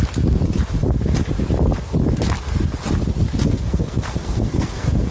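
Wind buffeting the microphone in a low, uneven rumble, with footsteps on a gravel trail.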